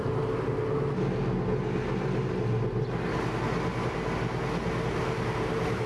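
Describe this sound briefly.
Steady road and engine noise inside a moving car, with a low hum.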